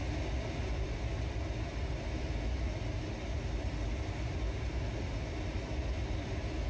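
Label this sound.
show soundtrack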